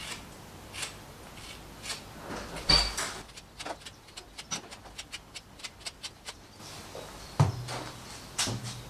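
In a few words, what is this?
zester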